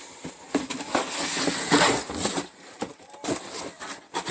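A cardboard shoebox being handled and moved: irregular scraping and rubbing with light knocks, and a longer scrape from about a second in.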